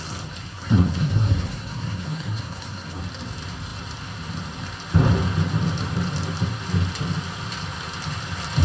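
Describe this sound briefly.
A rainstorm soundtrack from a Dolby Atmos demo trailer, played through a Denon DHT-S218 soundbar with a Polk Audio MXT12 subwoofer and picked up by a microphone in the room. Steady rain hiss runs throughout. Two sudden thunder cracks come early.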